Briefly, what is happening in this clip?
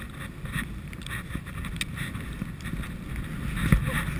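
Wind buffeting the microphone during a fast ski descent, with the scraping hiss of skis cutting through snow.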